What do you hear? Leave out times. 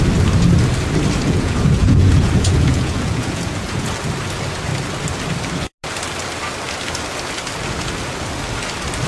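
Steady rain with rolling thunder.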